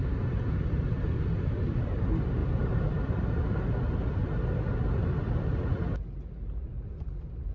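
Vehicle driving on a snowy road: a steady, loud road and driving noise that drops off suddenly about six seconds in to a quieter low rumble of tyres and engine.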